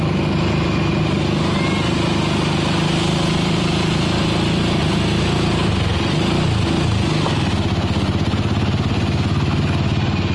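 Small vehicle engine running steadily at low speed, its pitch sliding down and back up about six seconds in, over a constant rush of seawater washing across the flooded road.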